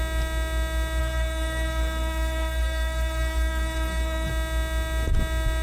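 Steady electrical mains hum with a pulsing low buzz and a set of steady whining tones, the interference of a bad stream audio chain. A single sharp knock sounds a little past five seconds in.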